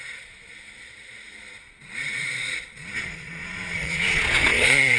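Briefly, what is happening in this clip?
Dirt bike engine revving as it climbs the trail toward the microphone.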